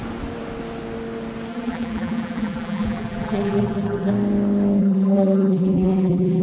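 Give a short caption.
A car approaching on the road.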